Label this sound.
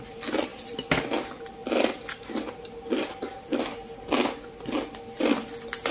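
chewing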